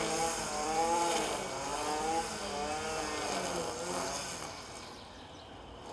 Halesworth market town; sounds of summer through the attic skylight - Rural loud, strimmer at work